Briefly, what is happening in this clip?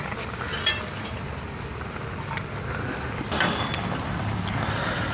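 Hands splashing and swishing in a metal pot of water, washing leafy greens.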